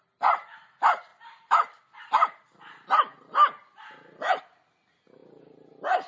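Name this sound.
dog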